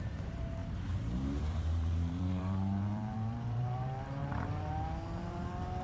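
Honda car's engine revving up sharply as it pulls away, then rising steadily in pitch as it accelerates through one gear.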